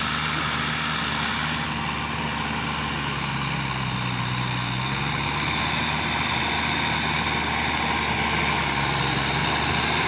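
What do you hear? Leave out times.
Kubota farm tractor's diesel engine running steadily as it tills a flooded rice paddy with a rear rotary tiller. Its low drone shifts slightly in pitch now and then.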